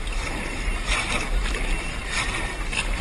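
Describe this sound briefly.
Kayak paddle strokes: the blades dipping into and splashing out of the water, with water washing along the hull, over a constant low rumble.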